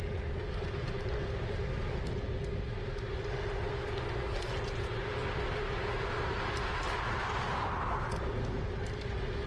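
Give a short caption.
Wind rumbling on the microphone of a moving e-bike, with a steady hum throughout.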